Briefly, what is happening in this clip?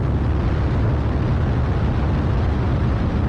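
Beechcraft Bonanza B35's air-cooled flat-six engine and propeller running steadily in flight: a constant low drone under a heavy rush of noise.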